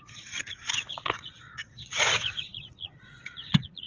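Young chicks peeping: a steady run of short, high, falling cheeps, several a second. A brief rustle comes about halfway through.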